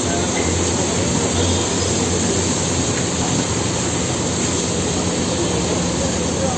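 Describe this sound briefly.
Chole (chickpeas with onions and tomatoes) sizzling on a large hot tawa, a steady hiss under background voices.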